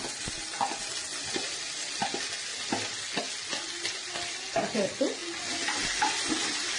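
Sliced onion, tomato and capsicum hitting hot oil in a nonstick pan: a loud sizzle starts suddenly just after the start and keeps going. Short taps and scrapes of a silicone spatula stirring the vegetables come through over it.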